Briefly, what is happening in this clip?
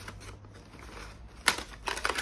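Cardboard packaging being handled and opened by hand: the inner box slid out and its folded tray pulled apart.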